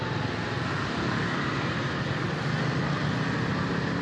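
Steady traffic noise while moving through a street full of motorbikes: engines running and road rumble, even throughout with no sudden sounds.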